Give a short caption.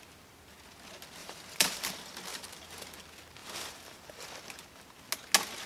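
Dry dead pine twigs and branches snapping off a fallen tree: several sharp cracks.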